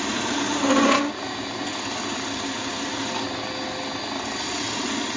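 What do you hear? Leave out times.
Wood lathe spinning a bowl blank while a turning tool cuts it, a steady hiss of cutting over the machine's running.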